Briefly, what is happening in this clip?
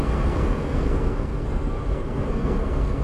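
Yamaha Tracer 9 GT's 890 cc three-cylinder engine running steadily at cruising speed, heard through heavy wind rumble on a helmet-mounted camera.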